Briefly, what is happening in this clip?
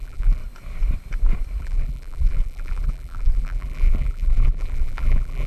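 A horse walking on a stony, gravelly trail, its hooves clopping on rock, mixed with people's footsteps on the same path: an uneven run of dull thuds and clicks.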